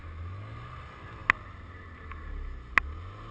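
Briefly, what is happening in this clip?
Snowmobile engine running under load through deep snow, its pitch rising and falling as the throttle changes. Occasional sharp knocks come through.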